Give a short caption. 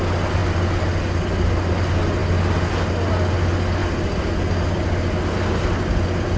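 Vaporetto water bus engine running steadily under way, a low even drone, with the rush of water along the hull.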